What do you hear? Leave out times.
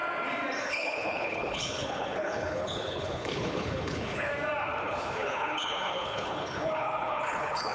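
Indoor futsal play: ball kicks and bounces, sneakers squeaking on the court floor, and players shouting, all echoing in a large sports hall.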